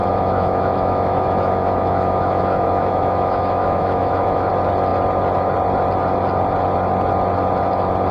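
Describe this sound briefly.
Outboard motor on a 16-foot flats skiff running steadily at full throttle, its pitch holding level, with water rushing along the hull as the boat planes at top speed.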